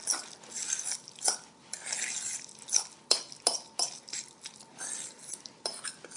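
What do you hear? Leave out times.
Fork stirring tuna salad in a stainless steel mixing bowl, mixing mayonnaise in: repeated clinks and scrapes of metal on the bowl.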